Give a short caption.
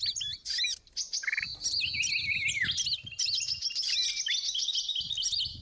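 Bird-luring playback recording of bulbul calls mixed with small songbirds' chirps.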